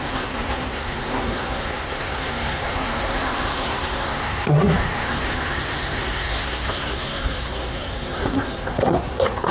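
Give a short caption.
Coca-Cola poured from a can into a glass mug.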